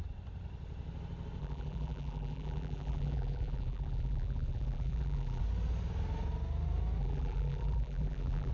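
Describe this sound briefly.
Yamaha FZ-07's parallel-twin engine under way, pulling up in pitch through several accelerations, over heavy low wind rumble on the microphone.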